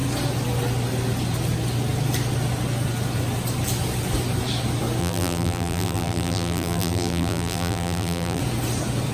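Steady low engine and road drone of a car, heard from inside the cabin while driving, with a few faint clicks.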